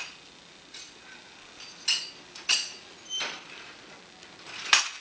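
Metal gym equipment clinking: about six sharp metallic clinks at irregular intervals, each with a brief ring, as parts of a weight machine knock together.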